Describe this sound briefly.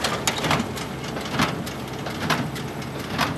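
Small square baler running behind a tractor, heard close up, with repeated sharp knocks as it packs hay and pushes bales up into the basket wagon.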